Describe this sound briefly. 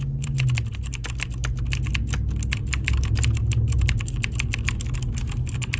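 Computer keyboard being typed on: rapid, irregular key clicks that continue without a break, over a steady low rumble.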